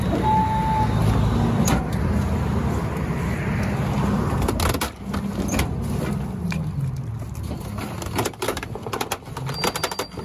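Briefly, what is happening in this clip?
Miller rear-load garbage truck running its hydraulic packer: the engine revs up to drive the blade as it sweeps and compacts trash bags in the hopper, with knocks and clunks from the mechanism.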